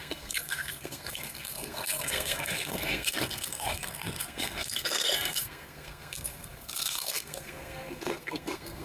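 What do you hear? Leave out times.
Close-up chewing and crunching of food eaten by hand, mostly crisp fried noodles, in many irregular crackly bites.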